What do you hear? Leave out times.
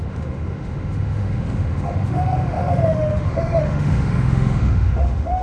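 A dove cooing.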